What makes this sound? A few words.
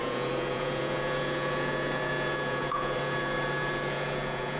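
stand mixer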